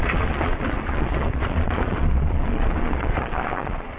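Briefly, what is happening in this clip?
Wind buffeting a helmet-mounted camera's microphone on a fast downhill mountain-bike descent, mixed with the steady crunch and rattle of the tyres and bike over a dry gravel trail.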